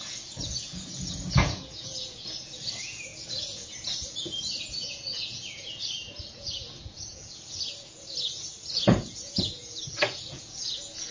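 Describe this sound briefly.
A wooden spoon stirs grated beetroot and carrot salad in a ceramic bowl, giving scattered sharp clicks where it knocks the bowl. Many small birds chirp constantly behind it.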